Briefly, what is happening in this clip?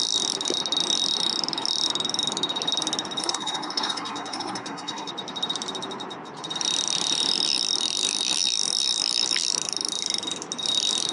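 Drag of an ultralight spinning reel clicking in rapid bursts as a hooked fish pulls line off.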